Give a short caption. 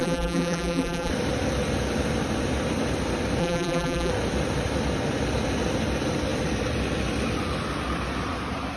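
Carlin commercial oil burner firing on a steam boiler: a steady rushing noise of blower and flame with a faint steady hum.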